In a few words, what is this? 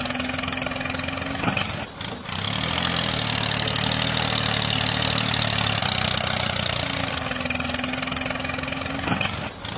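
tractor engine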